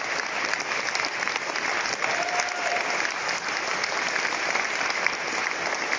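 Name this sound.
applause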